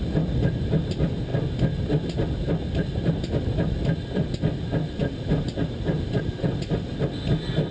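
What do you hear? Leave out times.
GWR pannier tank steam locomotive running along the line, heard up close at its front end: a steady hiss and rumble with a quick, even pulse of beats.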